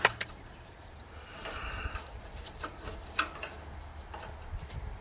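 A stabilizer-chain turnbuckle being turned by gloved hand to tighten it. There are light metal clicks and rubbing from the threads and the chain links: one sharp click just after it begins, then a few scattered softer ones.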